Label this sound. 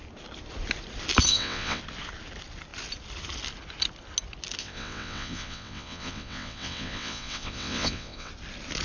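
chain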